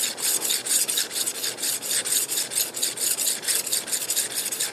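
Small hand-held diamond hone rubbed in quick back-and-forth strokes along the edge of a rusty drawknife, several strokes a second in an even rhythm: hand-honing the freshly ground bevel.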